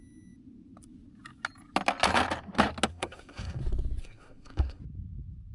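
Handling noises on a bass boat deck: a short beep near the start, scattered clicks, then a burst of rattling clatter about one and a half seconds in, followed by low thuds.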